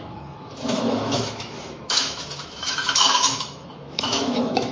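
Kitchen utensils and containers being handled, clattering and scraping in several short bouts, as a spoon and jar are used.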